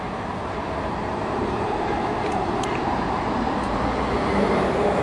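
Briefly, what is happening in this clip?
Road traffic noise with vehicle engines running.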